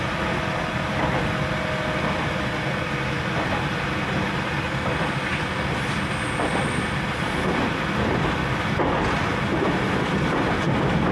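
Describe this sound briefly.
Cabin running sound of a JR Central 313-series electric train: a steady rumble under the loud air conditioning.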